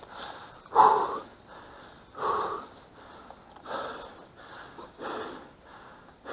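Heavy, rapid breathing close to the microphone, a breath about every half second, the loudest about half a second in.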